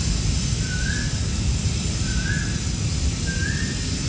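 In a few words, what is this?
bird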